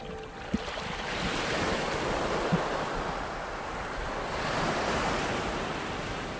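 Surging sea water heard underwater through an action camera's housing: a rushing hiss that swells and fades twice, with a couple of dull knocks.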